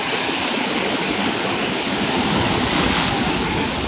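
Rough sea surf breaking and washing over a rocky shore, a steady rushing that swells about halfway through.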